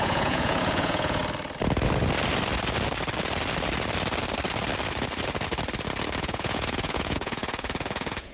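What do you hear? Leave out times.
Several MG-42 machine guns firing together in long, unbroken bursts at a very high rate of fire, the shots running together.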